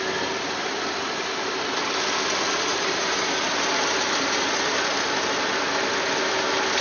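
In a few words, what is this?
combine harvester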